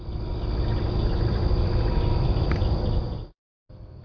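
Night-time outdoor sound, boosted loud: steady cricket chirring over heavy hiss and rumble, with a faint unidentified noise inside it. It cuts off abruptly to silence near the end.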